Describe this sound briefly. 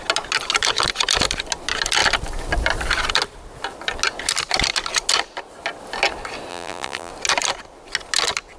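A deer rattling sequence, imitating two bucks fighting: irregular bursts of clicking, clashing and grinding.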